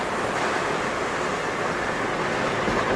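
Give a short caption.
Steady road and wind noise inside a moving Hyundai car's cabin, an even rush with no words over it.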